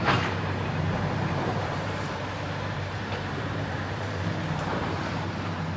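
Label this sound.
traffic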